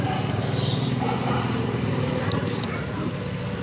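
Small motorbike engine running at low speed as the bike rides slowly closer, a steady low pulsing drone.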